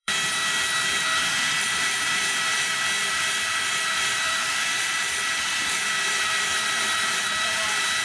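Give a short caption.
Angle grinder with an abrasive disc grinding the steel of a leaf-spring axe head: a steady high whine over a hissing grind.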